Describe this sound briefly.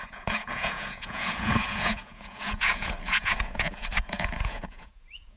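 A dog panting loudly close to the microphone, mixed with sharp clicks.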